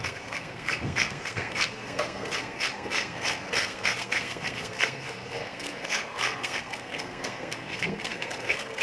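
Metal spoons scraping soft banana flesh out of the peels over a stainless steel bowl: quick, repeated faint scrapes. A low thump sounds at the very start.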